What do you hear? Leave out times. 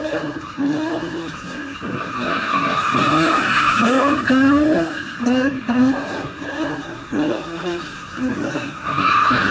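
A car drifting with its tires squealing.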